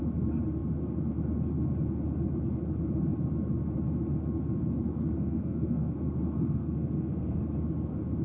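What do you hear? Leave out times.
Steady airliner cabin noise in flight, the engine and airflow rumble heard from inside the passenger cabin, with a faint steady whine above it.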